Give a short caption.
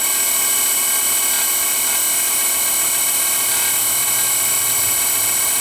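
Sierra stove's battery-powered blower fan running steadily on its low setting: a constant whirring whine with a strong high hiss.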